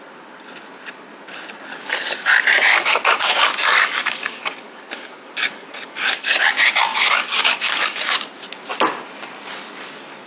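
Scissors cutting paper in two runs of crisp snips, each a few seconds long, then a single sharp knock on the table about eight and a half seconds in.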